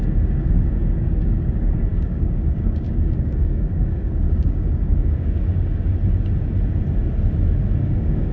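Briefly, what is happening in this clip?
Steady low rumble of a car cruising on a tarmac road, heard from inside the cabin, with a few faint clicks.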